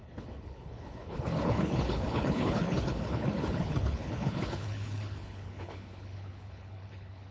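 JR Shikoku 2700 series diesel limited express train passing close by at speed, its wheels rumbling and clacking on the rails. It builds to its loudest over a few seconds, then fades as the train moves away, leaving a low steady hum.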